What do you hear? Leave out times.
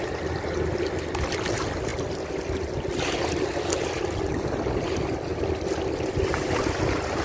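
Steady drone of a pusher tug's diesel engine as it pushes a line of barges along the river, over water lapping with small splashes and some wind on the microphone.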